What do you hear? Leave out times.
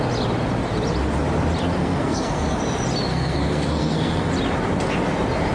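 Birds chirping over faint outdoor noise while a Class 47 diesel locomotive running light approaches.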